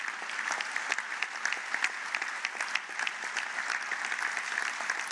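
Audience applause: many people clapping steadily in a large hall.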